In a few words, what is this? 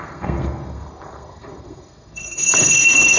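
bell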